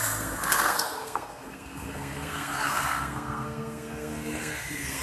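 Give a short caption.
Motor vehicle engine running as it travels, its pitch rising and falling with speed changes, over wind and road noise.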